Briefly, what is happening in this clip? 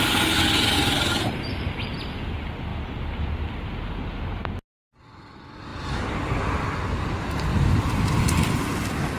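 Small vehicles driven by Di Pietro compressed-air rotary motors moving across a driveway, their sound rising and falling in several passes.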